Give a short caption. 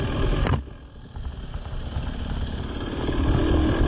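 Husqvarna TE300 two-stroke enduro motorcycle engine running while ridden on a dirt trail, the revs rising and falling with the throttle.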